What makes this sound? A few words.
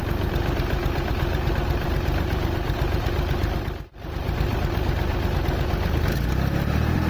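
tractor engine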